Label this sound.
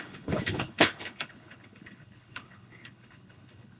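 lock pick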